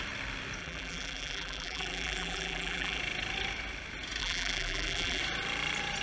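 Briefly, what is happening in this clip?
Go-kart engine running on track, heard from the driver's helmet, its pitch rising and falling with the throttle.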